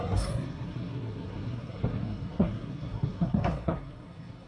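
Steaks sizzling steadily in a ridged iron grill pan, with a few knocks and clatters about half a second in and again from about two and a half to four seconds in. The sizzle grows fainter near the end.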